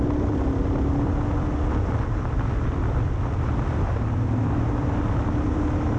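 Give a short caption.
Motorcycle engine running steadily while riding, heard from the bike itself over rushing wind noise; the engine note wavers a little with the throttle.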